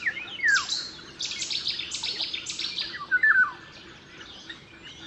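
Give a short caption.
Oriole singing.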